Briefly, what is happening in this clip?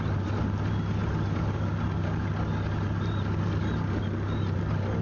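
Small boat's outboard motor running steadily, a constant low hum under a broad hiss of water and wind.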